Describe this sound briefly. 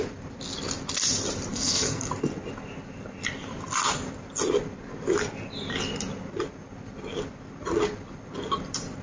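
A person chewing food close to a clip-on microphone, with scattered short, crisp crunches from biting through pickled crab and raw cucumber.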